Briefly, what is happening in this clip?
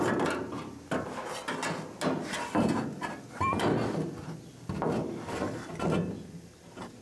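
Thin sheet-steel filler panel being flexed and bent by hand while it is test-fitted into a 1970 El Camino's steel wheel tub: irregular rattling, flexing and knocking of loose sheet metal against the body.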